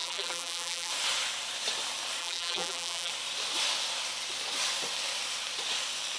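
Fried rice with chicken and pineapple chunks sizzling in a hot steel wok, stirred with a metal spatula that scrapes and knocks against the pan now and then.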